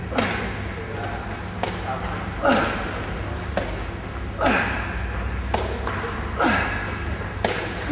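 A ball passed back and forth between two people, about eight sharp slaps and thuds as it is thrown and caught, roughly one a second, echoing in a large hall.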